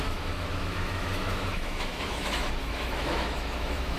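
Isuzu Giga 285 PS truck's diesel engine running while the truck drives, heard from inside the cab as a steady low drone with road noise.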